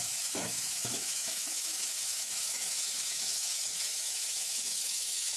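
Bitter gourd pieces sizzling in hot oil in a metal wok, a steady frying hiss, with a spatula stirring and turning them in the second half.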